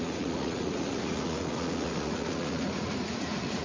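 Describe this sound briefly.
Tractor-driven paddy thresher running under load as sheaves are fed into its drum, together with the Sonalika DI 745 tractor engine driving it: a steady, dense mechanical din.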